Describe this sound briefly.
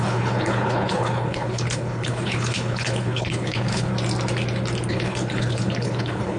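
Three-week-old Cane Corso puppies lapping and licking a mush of puppy food and goat's milk from a metal puppy pan: faint, irregular wet clicks and smacks, over a steady low hum.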